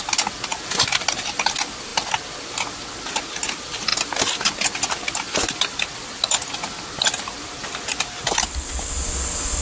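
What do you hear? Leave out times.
Scattered light clicks, taps and clinks of cast aluminium carb scoops being handled and seated onto carburettor flanges.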